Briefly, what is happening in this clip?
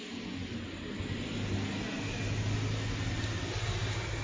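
A motor vehicle passing by.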